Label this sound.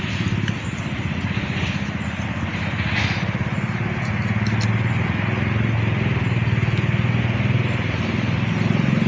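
engine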